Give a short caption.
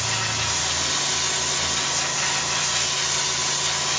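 Pressure washer turbo lance jet blasting moss and grime off block paving: a steady, hard water hiss against the blocks.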